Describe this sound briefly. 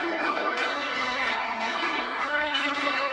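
The front six church bells of a larger ring, rung full-circle in English change-ringing style, heard loud and close from inside the bell chamber. The bells strike one after another in a continuous, evenly spaced pattern of runs that step down in pitch.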